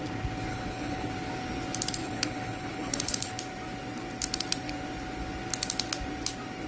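Print-in-place 3D-printed PETG ratchet wrench's ratchet mechanism clicking over its little gear teeth as it is turned by hand. About six short bursts of rapid clicks, a second or so apart, over a faint steady hum.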